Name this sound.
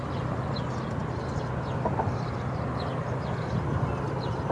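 ambience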